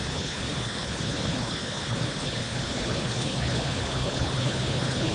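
Steady outdoor background noise: an even hiss with a constant high-pitched drone, over a low hum that grows slightly louder in the second half.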